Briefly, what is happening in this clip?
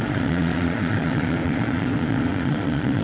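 A steady mechanical drone with a constant low hum that holds one pitch throughout, over a wide noisy background.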